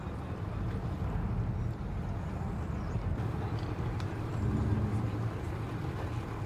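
Steady low rumble of idling boat engines, with faint voices and a sharp click near the end.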